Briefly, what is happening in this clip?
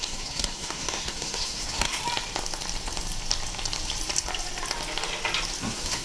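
Hot oil sizzling in a kadhai as a fryum (kharodi) deep-fries and puffs up in it, with scattered pops and crackles.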